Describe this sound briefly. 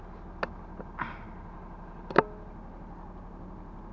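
A Pomeranian crunching a piece of raw carrot.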